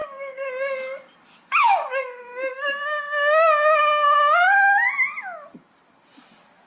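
Small shaggy dog making two drawn-out whining howls, the 'talking' kind of vocalisation that some dogs use back at their owners. The first is short and level; the second lasts about four seconds, dropping at the start, then slowly rising in pitch before falling off.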